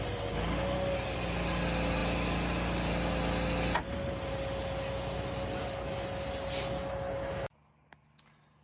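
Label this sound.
engine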